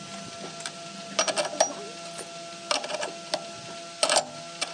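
Steel cutter head and spacer collars clinking and knocking as they are fitted onto a spindle moulder's spindle. About a dozen sharp metal clinks come in small clusters, the loudest about four seconds in, over a faint steady hum.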